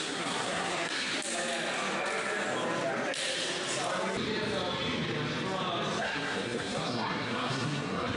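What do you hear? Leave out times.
Several people talking over one another, with a few sharp smacks now and then.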